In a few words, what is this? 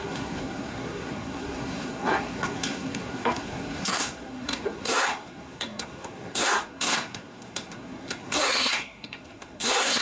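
power wrench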